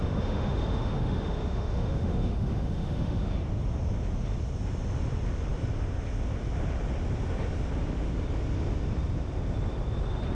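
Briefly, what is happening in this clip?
A car driving along a road: steady low road and wind noise, with a faint thin high whine that comes and goes.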